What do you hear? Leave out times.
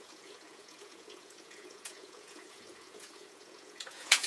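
Steady breathy rush of someone blowing on the smouldering embers of a wood fire to get it to catch.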